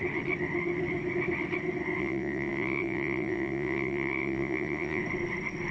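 A dense chorus of frogs calling steadily, many overlapping croaks forming a continuous pulsing drone.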